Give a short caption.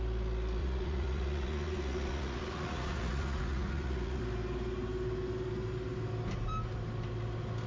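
A heavy machine's engine running steadily under a constant low hum.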